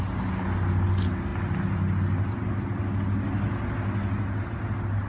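Car driving slowly: a steady low engine hum with road and tyre noise.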